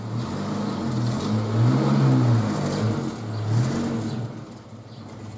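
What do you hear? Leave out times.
Datsun 1200's engine running, revved up and let fall back to idle several times over.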